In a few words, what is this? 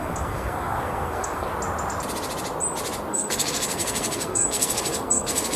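footsteps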